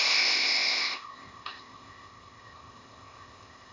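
A vape tank on a GX350 mod being drawn on: a hiss of air pulled through the tank's airflow and coil for about a second, then near quiet.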